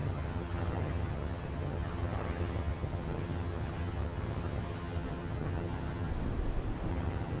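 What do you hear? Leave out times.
Ocean swell washing and breaking against a rock ledge: a steady rush of surf with a few louder surges, and wind rumbling on the microphone.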